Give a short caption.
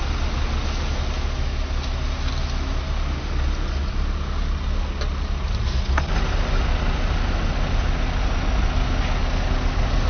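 Heavy diesel road-works machinery running: a concrete mixer truck and a wheel loader.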